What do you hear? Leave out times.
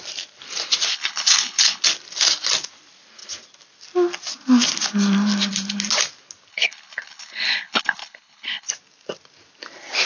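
Adhesive bandages being unwrapped by gloved hands: paper wrappers tearing and crinkling and backing strips peeling off, in quick crackly strokes.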